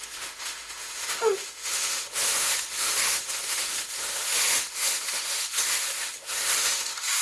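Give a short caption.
Wooden rolling pin pushed back and forth over gingerbread dough on baking parchment, the paper crinkling and rustling with each stroke.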